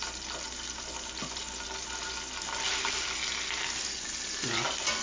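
Chicken breast sizzling in hot oil in a stainless steel pot, with a few light clicks of metal tongs as it is moved. The sizzle grows a little louder about halfway through.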